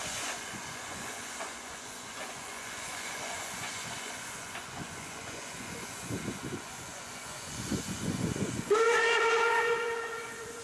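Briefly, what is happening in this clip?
Steam locomotive 50 622, a class 50 2-10-0, hissing steam steadily, with a few low puffs.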